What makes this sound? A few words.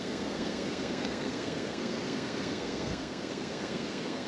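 wind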